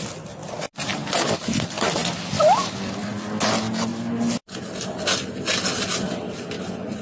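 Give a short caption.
Footsteps crunching through dry leaf litter and twigs, a regular run of crackling steps at walking pace, in two stretches.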